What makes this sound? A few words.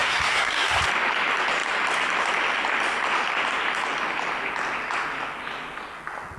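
applause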